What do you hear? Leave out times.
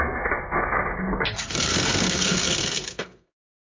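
Foam-disc seed metering units on a Simtech seed drill turning, with a dense, irregular clicking and rattling of the drive mechanism.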